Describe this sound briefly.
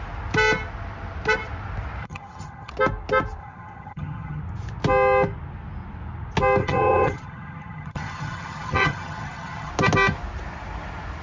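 Car horns of several Genesis cars, pressed from the steering-wheel pad in a string of short taps and brief honks, some in quick pairs or threes.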